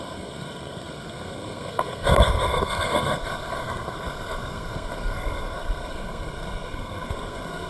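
Steady rush of a waterfall and river. About two seconds in, a sharp click and then a single loud thump, the loudest sound here.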